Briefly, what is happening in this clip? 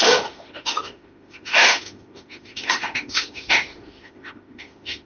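Adhesive tape being pulled off its roll and laid down.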